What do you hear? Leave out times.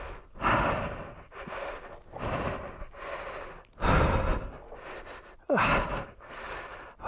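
Aprilia Tuareg 660 parallel-twin engine running on a rocky climb.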